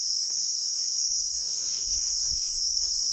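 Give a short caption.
Steady, high-pitched drone of insects, loudest throughout, with faint scattered clicks and a few soft knocks from a nylon fishing net being hauled in and sorted on the wooden planks of a boat.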